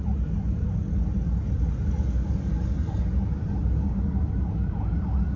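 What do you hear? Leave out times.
Steady engine and road rumble from a moving car.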